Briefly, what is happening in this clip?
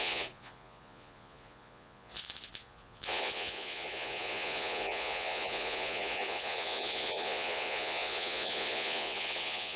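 Powder coating gun spraying, a steady rushing hiss of air and powder in three bursts.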